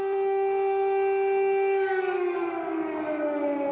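Air-raid siren sounding an air-raid warning. It holds one steady pitch for about two seconds, then falls slowly in pitch as it winds down.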